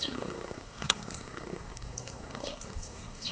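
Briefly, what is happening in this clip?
Tortoiseshell cat purring, the purr swelling and fading in slow waves with its breathing. A few sharp clicks and faint, short high chirps sound over it.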